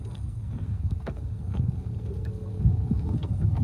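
Small wooden canoe being paddled: water lapping and splashing at the hull with small knocks and drips, a paddle stroke swelling near the end, over a steady low rumble of wind on the microphone.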